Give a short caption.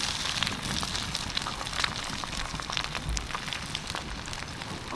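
Food frying in a pan: a steady sizzling hiss with many small crackles and pops.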